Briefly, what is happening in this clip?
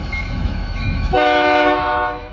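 EMD SD40-2 locomotive's air horn blowing for a grade crossing.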